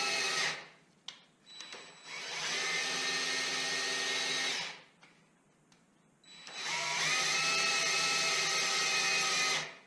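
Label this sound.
cordless drill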